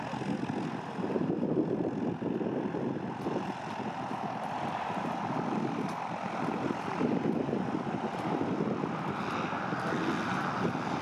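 Electric light aircraft taxiing with its propeller turning: a steady propeller noise that grows a little louder near the end.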